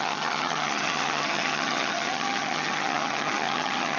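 Gymnasium crowd noise: a steady din of many voices calling and cheering, mixed with clapping from the team benches.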